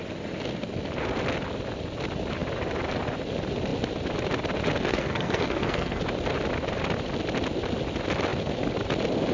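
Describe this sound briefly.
Motorcycle riding on a dirt track: a steady rush of wind on the microphone with the engine running underneath.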